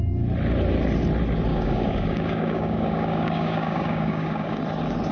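AH-64E Apache attack helicopter's engines and rotor running close by, a loud steady noise that cuts in suddenly just after the start as the helicopter lifts off in its own dust.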